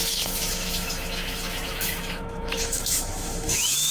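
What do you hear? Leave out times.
Water runs from a train restroom's sensor faucet into a sink.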